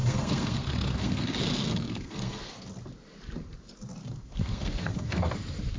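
Wind buffeting the microphone on a small boat on a lake, with water sounds and a few knocks from handling, dropping briefly about halfway through.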